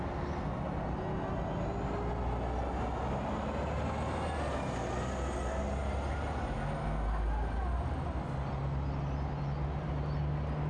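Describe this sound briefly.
Diesel buses running and pulling away, their engine note shifting as they move.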